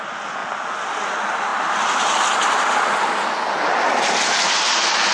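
A vehicle passing by: a rushing noise that swells for a few seconds, peaks past the middle and fades near the end.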